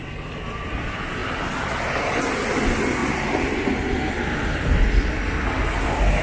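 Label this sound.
traffic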